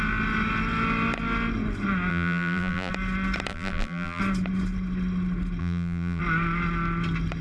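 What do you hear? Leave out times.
Rally car's engine heard from inside the cockpit, running hard at high revs.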